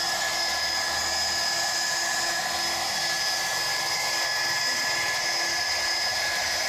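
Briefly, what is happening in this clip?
GX-E-CS2 portable electric high-pressure air compressor running steadily as it pumps air into a .177 pre-charged pneumatic air rifle.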